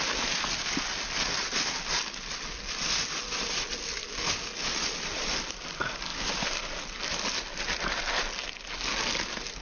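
A plastic bag holding pieces of wild honeycomb crinkles and rustles as it is handled, with many small crackles.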